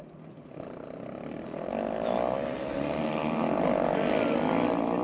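Racing motorcycle engine on a snow track, growing louder from about half a second in as the bike comes closer and stays loud near the end.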